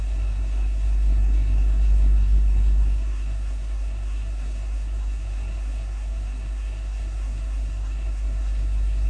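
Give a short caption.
Steady low electrical mains hum with a faint hiss.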